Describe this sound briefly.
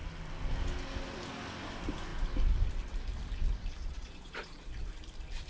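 Hands tearing apart and scattering damp, fibrous worm feed onto coconut coir: soft wet rustling and crackling.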